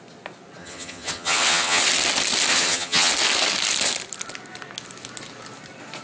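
Plastic and foil candy wrappers crinkling as a dog noses and chews at a pile of wrapped candy. The crinkling starts about half a second in, is loudest for about three seconds, then dies away.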